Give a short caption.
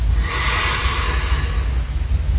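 Slow, calm breathing through the nose after a breath-hold: two long, soft breaths.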